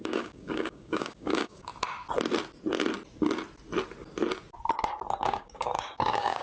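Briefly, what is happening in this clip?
Close-miked biting and chewing of dry eating chalk.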